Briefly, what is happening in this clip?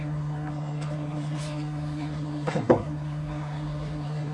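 Steady low electrical mains hum.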